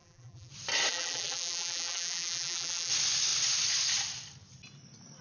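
Crisp dried yellow flakes poured from a steel container into a large steel bowl: a continuous dry rustling hiss of the falling flakes, starting about a second in and stopping after about three and a half seconds.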